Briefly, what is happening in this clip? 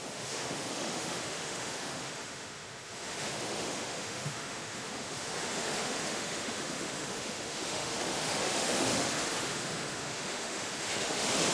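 Surf on a beach.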